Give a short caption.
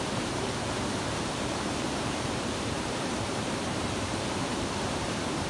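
Small waterfall cascading over rocks: a steady, unbroken rush of white water.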